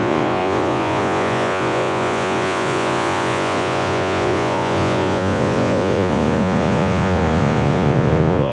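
Engines of a field of sport modified dirt-track race cars running together around the oval, a steady, dense drone with several engine notes layered over one another.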